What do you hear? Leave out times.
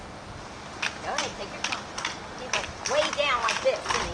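High children's voices and a woman's voice calling and babbling, unclear as words, with many sharp clicks and clatter scattered through.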